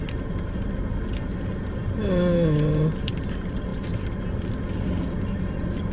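Steady low rumble of a car running, heard from inside the cabin. About two seconds in comes a short hummed "mm" that slides down in pitch, and there are a few faint crinkles as a ketchup packet is squeezed.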